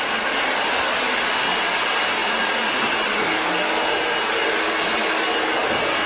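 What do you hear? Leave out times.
Handheld hair dryer running steadily on a high setting, a continuous rush of air with a thin high whine, used to blow-dry sections of hair.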